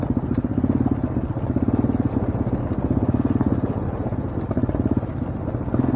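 Off-road vehicle engine running at trail speed, its note swelling and easing with the throttle as it rides over loose rock.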